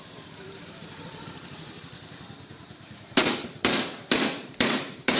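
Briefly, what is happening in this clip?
A motorcycle's engine noise grows as it approaches.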